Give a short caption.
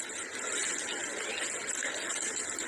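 Close-miked eating sounds: wet chewing and mouth sounds, mixed with fingers squishing rice in curry sauce. The small clicks and crackles come thick and fast throughout, with no pauses.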